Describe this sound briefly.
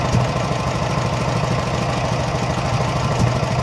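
Norman T300 stationary engine running steadily.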